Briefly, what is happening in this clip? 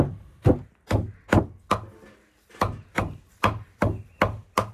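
Cleaver chopping a pile of fresh green herbs on a wooden tree-stump block. A few scattered chops come first.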